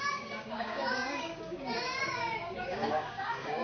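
Children's high voices calling out, rising and falling in pitch, over adults talking.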